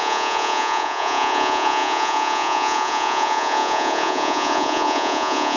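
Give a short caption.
Pickup truck's engine running hard at high revs as it drives through a deep mud bog, with a steady high-pitched whine over the engine note.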